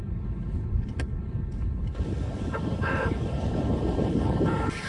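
Road traffic noise with a car horn tooting twice, two short steady toots about a second and a half apart. Before the horn there is a low rumble of car road noise.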